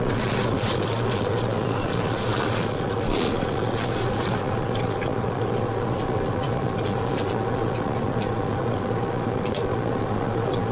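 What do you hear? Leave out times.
A person drinking beer from a glass bottle: faint sipping and swallowing mouth sounds over a steady low room hum.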